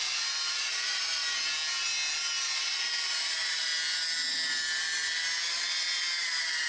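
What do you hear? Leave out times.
Corded rotary car polisher running steadily against door paint, its motor whining with a pitch that rises and falls slightly.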